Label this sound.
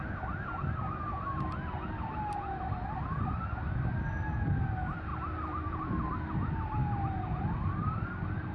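siren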